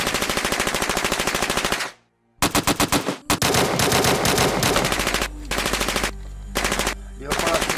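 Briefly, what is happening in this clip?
Long bursts of rapid automatic gunfire, one run after another.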